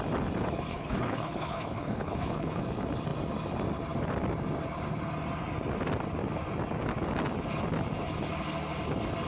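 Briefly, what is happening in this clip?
Passenger boat's engine running with a steady low hum, mixed with wind buffeting the microphone on the open deck.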